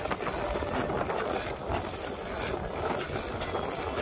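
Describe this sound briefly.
Sportfishing boat's engine running under a steady wash of wind on the microphone and sea noise.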